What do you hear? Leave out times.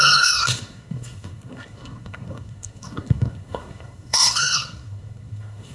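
Squeaky toy pressed by a pet, giving about six short squeaks in clusters, some bending up and down in pitch, with quiet gaps between.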